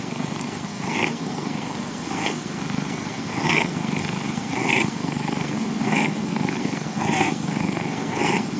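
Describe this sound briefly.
Domestic cat purring steadily and faintly, close up.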